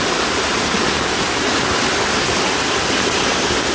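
Muddy floodwater rushing steadily down a normally dry creek bed in sudden flood, the water still rising.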